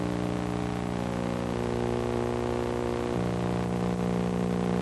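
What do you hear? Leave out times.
Steady electrical hum with a stack of evenly spaced overtones, unchanging in pitch, with a few faint ticks; no sound from the filmed scene itself is heard.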